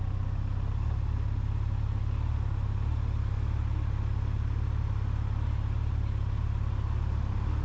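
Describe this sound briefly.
A moving vehicle heard from on board: a steady low rumble of engine and road noise.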